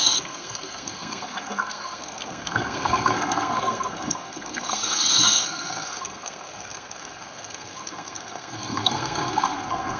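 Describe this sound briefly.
Scuba regulator exhaust bubbles heard underwater.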